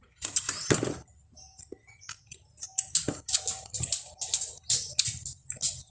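Close-up eating sounds: someone chewing squid and rice with wet lip-smacks, a fast irregular run of short clicks and smacks.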